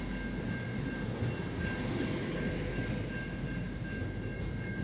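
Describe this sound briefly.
Container wagons of a long intermodal freight train rolling past close by: a steady rumble of steel wheels on rail with clickety-clack over the rail joints. A steady high ringing tone runs through it.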